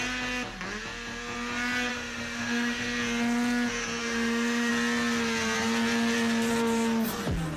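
Snowmobile engine running at high, steady revs as the sled approaches, its pitch dropping sharply as it passes by about six and a half seconds in.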